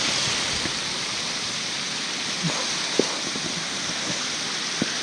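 A steady rushing hiss, with a few short knocks of footsteps on rock: about one knock a couple of seconds in, then two close together near the end.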